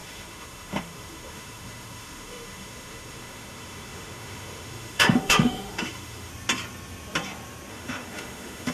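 Steel cookware at a street stall clanking: a quick cluster of loud ringing metal strikes about five seconds in, then single sharper taps every half second or so, over a steady hiss.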